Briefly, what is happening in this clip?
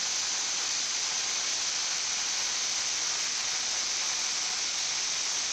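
Panasonic robotic arc welder striking its arc and welding with a steady hiss.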